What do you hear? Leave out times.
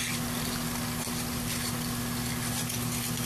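Small scissors faintly snipping as they cut a spiral into a small circle of vellum: scattered quiet snips at irregular intervals over a low steady hum.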